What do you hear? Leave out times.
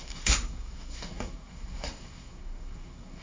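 Clear plastic bag crinkling and rustling as a plastic model-kit sprue is handled and slid into it.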